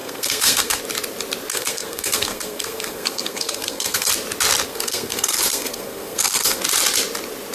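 Plastic pieces of a 5-layer hexagonal dipyramid twisty puzzle clicking as its layers are turned by hand, in uneven bursts of rapid clicks.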